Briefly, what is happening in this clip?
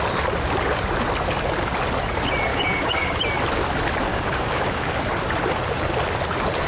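Steady rushing of sea water.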